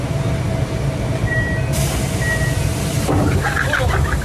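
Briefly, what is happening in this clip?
Steady low rumble of a train carriage running, heard from inside the car.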